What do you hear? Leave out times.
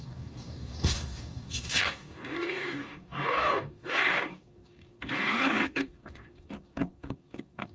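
A seam ripper cutting the stitches of a worn fabric handbag lining.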